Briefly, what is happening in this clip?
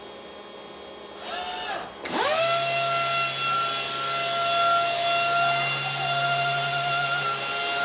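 Orbital sander on a six-axis robot arm: after a few faint short whirs of the arm moving.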